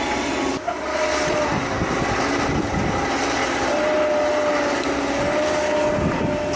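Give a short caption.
Caterpillar M315 wheeled excavator at work: its diesel engine runs steadily under load while the hydraulics whine in short rising and falling notes several times as the boom and bucket move, with a few sharp clunks.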